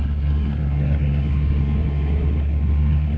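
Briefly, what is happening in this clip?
Scania coach's diesel engine running under way, heard from inside the cabin near the rear, with tyre and road noise.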